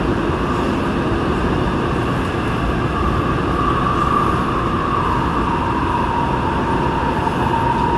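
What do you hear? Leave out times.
Seoul Subway Line 8 train running through a tunnel: a steady rumble of wheels on rail.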